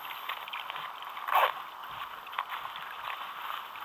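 Small waves lapping and slapping against the hull of a sit-on-top fishing kayak, with two louder splashes, about one and a half seconds in and at the end.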